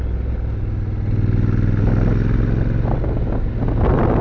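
Motorcycle engine running while riding uphill, its note rising in pitch about a second in as the revs pick up.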